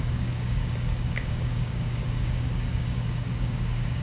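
Steady low hum with a faint even hiss, the background noise of a small room, with a brief faint tone about one and a half seconds in.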